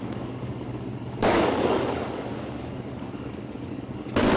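A 500 gram consumer fireworks cake firing aerial shots: two loud bangs about three seconds apart, each trailing off into a fading rumble.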